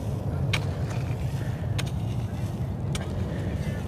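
A shovel throwing soil back into a tree's planting hole: three light, sharp ticks about a second apart over a low, steady rumble.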